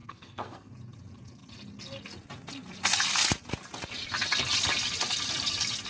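Garlic frying in hot cooking oil in a wok. About two and a half seconds in there is a sudden short burst of spitting and spattering oil, followed by steady sizzling.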